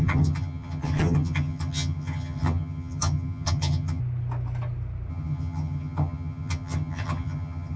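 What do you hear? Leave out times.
Scattered small clicks and knocks from hand work at the ceiling of a van's cargo area, over a steady low hum.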